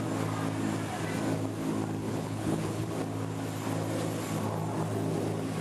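Passenger boat's engine running with a steady drone, with water rushing along the hull as the boat cruises.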